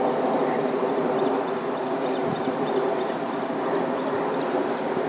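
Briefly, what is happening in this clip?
A steady low mechanical hum, like distant engines.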